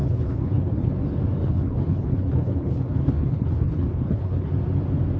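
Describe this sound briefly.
Steady low rumble of a car driving at highway speed, heard from inside the cabin.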